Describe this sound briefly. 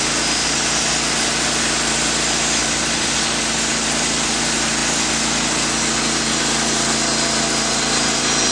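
Gas engine of a Woodland Mills HM130 Max band sawmill running at high throttle while the mill saws a log.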